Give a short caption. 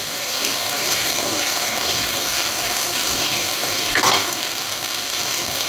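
Steady sizzle of food frying in a pan of hot oil.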